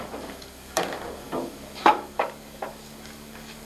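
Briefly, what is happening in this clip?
Scattered sharp knocks and clicks around a pool table.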